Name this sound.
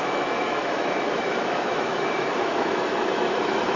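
truck engine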